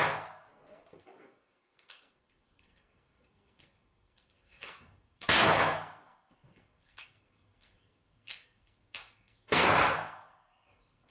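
Three shots from a Ruger Super Redhawk revolver in .44 Magnum, each a loud bang with a ringing tail off the wooden booth walls, about four to six seconds apart. Fainter clicks sound between the shots.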